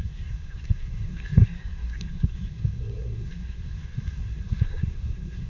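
Underwater sound picked up by a submerged camera: a muffled low rumble of moving water with scattered dull knocks, the loudest about one and a half seconds in.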